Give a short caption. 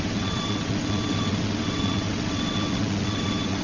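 Steady drone of a Piper PA-32's six-cylinder piston engine and propeller in cruise, heard from inside the cabin, with a high tone pulsing evenly on top.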